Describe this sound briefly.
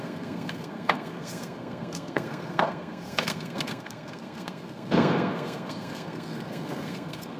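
Clear plastic packing film rustling and crinkling as it is handled and threaded by hand through the rollers of a packing machine, with scattered clicks and knocks from the machine's metal parts.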